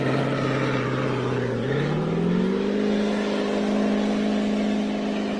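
Ford Super Duty dually pickup's diesel engine working hard under load while pulling a weight sled. The engine note rises about two seconds in, holds steady at the higher pitch, then drops away near the end as the pull ends.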